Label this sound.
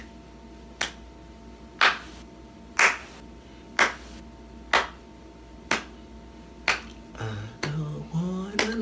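finger snapping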